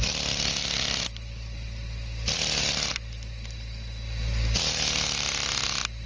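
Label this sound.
air chisel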